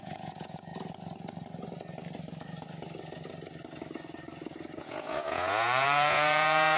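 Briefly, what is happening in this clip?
Two-stroke chainsaw idling.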